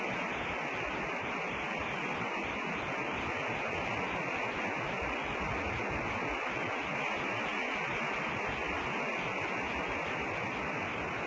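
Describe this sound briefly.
Steady hiss of static with a constant high-pitched band in it, and no bird calls standing out.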